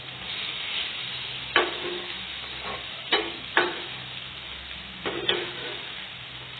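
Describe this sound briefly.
Egg-dipped bread slices frying with a steady sizzle in a nonstick pan.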